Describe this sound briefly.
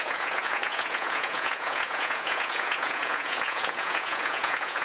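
Audience applauding steadily with dense clapping, with a few voices in the crowd.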